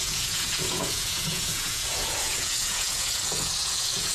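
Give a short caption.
Kitchen faucet water running steadily onto a plastic colander of crown conch snails in a stainless steel sink, with the shells clicking against each other now and then as gloved hands rub them clean.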